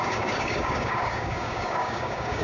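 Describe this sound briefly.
Komatsu D85 crawler bulldozer working: the diesel engine runs under load while the steel tracks clank and rattle as it pushes a blade of soil.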